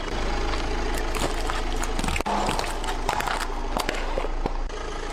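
A car tyre rolls over paving stones and crushes objects under it, with dense crackling and crunching over the steady low running of the car.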